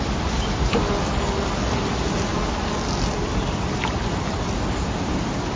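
Steady lakeside ambience: an even wash of water and wind in the trees.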